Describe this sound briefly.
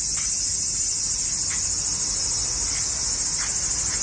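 A steady, high-pitched drone of insects calling, over a low rumble.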